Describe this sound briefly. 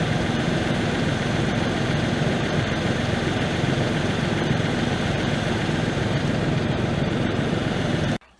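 New Holland loader tractor's engine idling steadily.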